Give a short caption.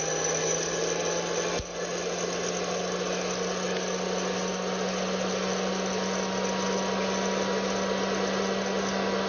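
Aillio Bullet R1 V2 coffee roaster's motors and fan running as freshly roasted beans cool in its perforated, stirred cooling tray.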